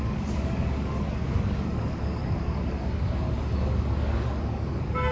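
Street traffic under an elevated train line: a steady low rumble of passing cars and buses. Near the end a vehicle horn honks once, briefly.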